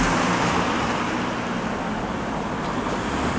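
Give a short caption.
Road traffic: a car passes by.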